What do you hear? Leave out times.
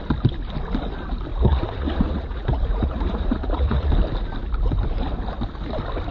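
Lake water splashing and lapping against the hull of a drop-stitch inflatable kayak under way.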